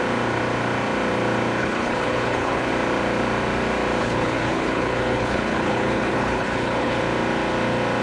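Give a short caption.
A steady, machine-like hum made of many held tones.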